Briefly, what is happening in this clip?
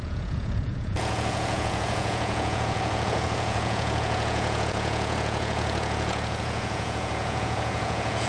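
Vintage tractor engines running while pulling ploughs, heard in several shots one after another. The sound changes abruptly at each cut.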